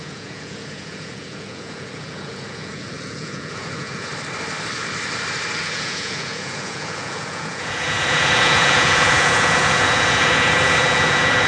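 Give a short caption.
Claas Lexion 760 TerraTrac combine harvester running under harvest load, a steady mechanical noise with a high whine from the machinery.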